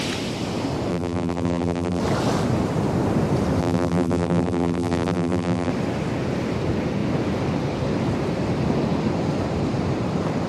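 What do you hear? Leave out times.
Ocean surf: small waves breaking and washing up the beach as a steady hiss.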